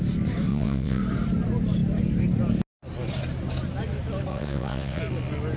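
Motorcycle engine idling steadily under crowd chatter, with a brief dropout about halfway through where the audio cuts, after which a lower, steady engine hum carries on under voices.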